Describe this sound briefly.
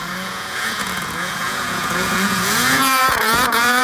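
Snowmobile engine revving as the sled comes closer, growing steadily louder.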